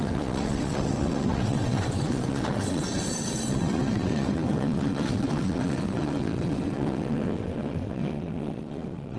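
Freight cars rolling through a grade crossing, wheels clattering over the rail joints with a brief high wheel squeal about three seconds in. The sound fades near the end as the last car passes.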